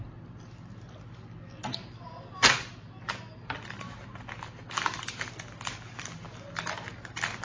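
A child chewing gummy candy with her mouth closed: scattered sharp wet mouth clicks and smacks, the loudest about two and a half seconds in and a quick run of them around the fifth second, over a low steady hum.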